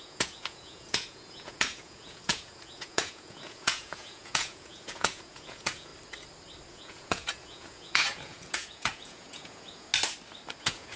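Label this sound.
chopping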